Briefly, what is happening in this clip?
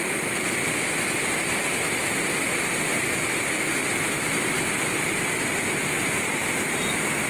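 Muddy floodwater of an overflowing stream rushing and churning, a steady, unbroken rush of noise.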